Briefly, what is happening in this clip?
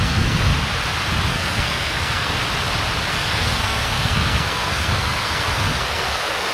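Steady rushing of water at a canal lock, with wind buffeting the microphone in an uneven low rumble.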